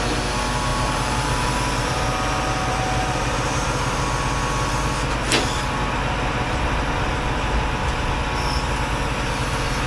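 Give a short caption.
Delivery lorry's engine running steadily to drive its lorry-mounted crane while it lifts a pack of bricks in a grab.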